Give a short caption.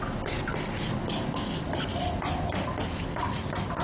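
Dry-erase marker writing on a whiteboard.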